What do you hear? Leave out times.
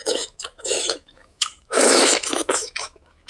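Close-up chewing of a hand-eaten mouthful of fried rice and raw greens: a run of short wet mouth clicks and crunches.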